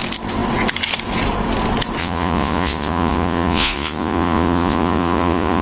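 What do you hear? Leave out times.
Wet, dense crackling and clicking of a marinated red shrimp's shell being cracked and peeled by hand, and of chewing close to a clip-on microphone.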